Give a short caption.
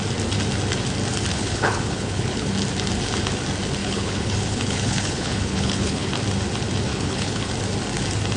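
Eggplant wedges and sliced onion frying in a pan: a steady sizzle with a few small pops, over a low steady hum.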